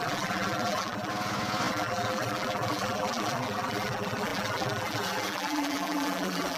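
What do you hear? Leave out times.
Honda GX160 single-cylinder four-stroke engine running steadily at working speed, driving a Mahkota MCC-4200 grass chopper.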